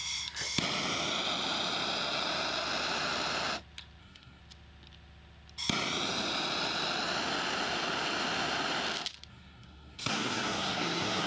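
Handheld gas torch flame hissing steadily, shut off twice for a second or two and relit each time, as it heats magnesium igniter bits on a block of plaster-based thermite that is slow to light.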